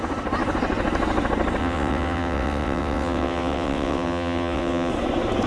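Firefighting helicopter with a water bucket slung beneath it, its rotor chopping steadily in flight.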